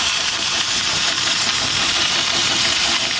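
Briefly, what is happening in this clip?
A locomotive on the move, heard close to its cab.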